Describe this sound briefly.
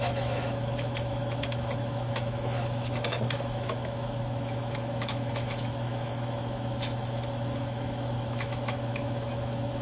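Steady low hum made of a few fixed tones.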